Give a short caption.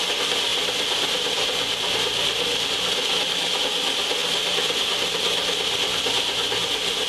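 A large heavy-duty belt sander with a 60-grit belt runs steadily while a warped cast-iron exhaust manifold is ground flat against it, giving a loud, even grinding hiss over a low motor hum.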